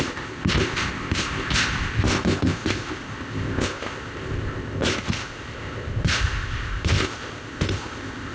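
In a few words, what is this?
fireworks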